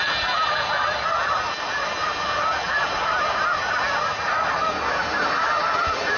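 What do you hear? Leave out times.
A flock of honking birds calling over one another in a steady, continuous chorus.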